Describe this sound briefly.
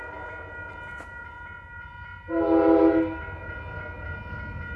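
Union Pacific diesel locomotive's multi-chime air horn sounding for the grade crossing.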